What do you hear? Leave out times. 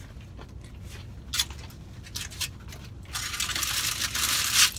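A foil taco wrapper being crumpled and crinkled in the hands.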